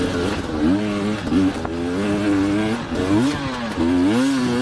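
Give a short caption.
Enduro motorcycle engine being ridden hard, its pitch rising and falling constantly with the throttle.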